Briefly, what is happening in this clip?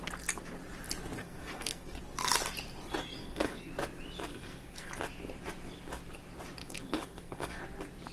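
Close-miked eating: chewing and lip smacks with crisp, crunchy bites, many small clicks scattered irregularly, over a steady low hum.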